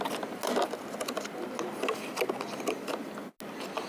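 Hands handling packaging: a clear plastic insert crinkling and clicking and a small cardboard box being opened, a run of irregular sharp snaps and ticks, the loudest a little over half a second in.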